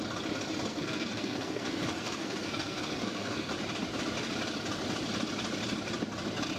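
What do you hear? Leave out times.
Diesel train running along the line, heard from an open carriage window: a steady rumble of wheels on rail mixed with engine noise.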